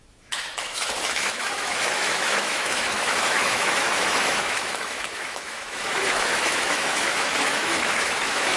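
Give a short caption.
Audience applauding.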